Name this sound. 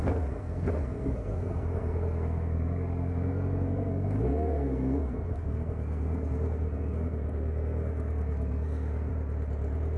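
motorcycle engine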